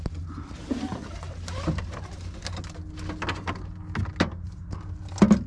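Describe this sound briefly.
Knocks, thuds and rustling of kayak gear and a hard-plastic kayak being handled in a pickup truck bed.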